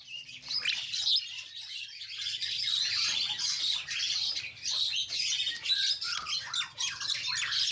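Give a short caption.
A group of captive black-collared starlings calling without pause, a dense chatter of chirps and harsh squawks.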